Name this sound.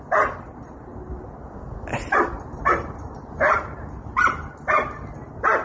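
dog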